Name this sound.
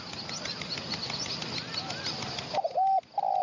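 dove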